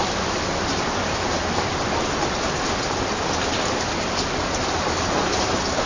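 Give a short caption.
Steady rain falling: an even hiss with scattered sharper drop ticks.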